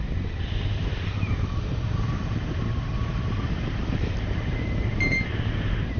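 Motorcycle engine running steadily at cruising speed on the move, with wind noise over it.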